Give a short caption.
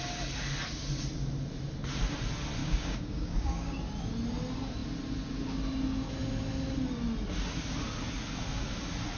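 Hermle C400 CNC milling machine.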